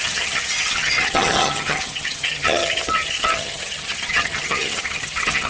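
Chopped ginger sizzling in hot oil in a large iron wok, frying until fragrant, while a metal spatula stirs it and scrapes across the wok with short ringing scrapes.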